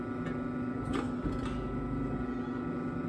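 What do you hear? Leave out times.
Amada APX 103 CNC press brake running with a steady hum and whine, stepping through a run of small bends in thin aluminium sheet.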